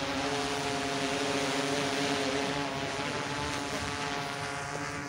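Propeller-driven aircraft humming steadily, a stack of tones that waver slightly in pitch and ease off a little near the end.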